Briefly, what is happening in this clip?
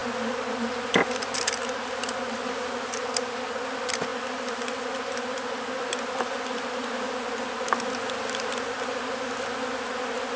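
Honey bees buzzing in a steady drone around an opened wooden hive, with a few light knocks and clicks as wooden frames and a hive tool are handled.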